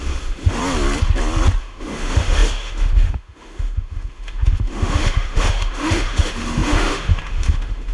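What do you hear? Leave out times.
Off-road enduro motorcycle engine revving up and down as it is ridden along a trail.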